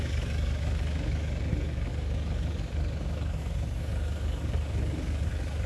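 A vehicle engine idling steadily, a constant low hum under an even hiss.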